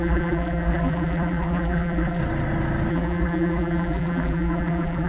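Telehandler's diesel engine running steadily at idle, a constant drone with a steady hum.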